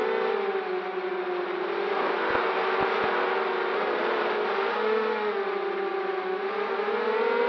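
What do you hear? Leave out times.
Eachine Racer 250 FPV quadcopter's brushless motors and propellers whining, heard from its onboard camera, the pitch wavering up and down with the throttle.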